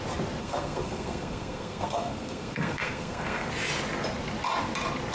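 Light clicks and ticks of a Phillips screwdriver and small metal screws as the Ecofan's motor-bracket screws are taken out, with two sharper clicks close together a little past two and a half seconds in.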